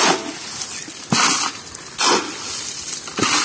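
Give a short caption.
Hand-mixing concrete.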